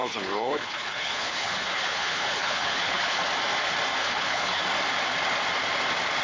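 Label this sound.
truck engine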